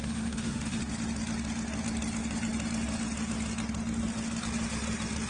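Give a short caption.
Homemade 392 cc V8 motorcycle engine idling steadily.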